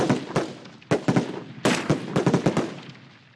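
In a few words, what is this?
rifle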